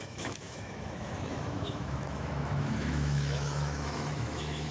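A couple of dull thumps as a sack of candlenuts is shoved onto the truck bed, then a motor vehicle engine running steadily with a low hum, growing louder through the middle.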